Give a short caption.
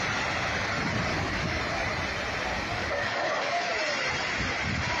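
A landslide: earth and rock sliding and pouring down a steep hillside in a continuous, steady rushing rumble.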